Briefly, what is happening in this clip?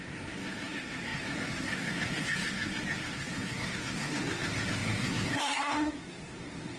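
MLW diesel locomotive hauling a freight train.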